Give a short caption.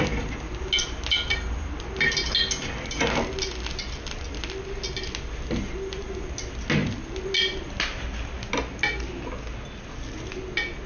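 Soup simmering in a steel pot, with drips and light clinks.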